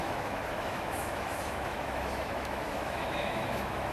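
Steady room noise: an even hum and hiss with no distinct events.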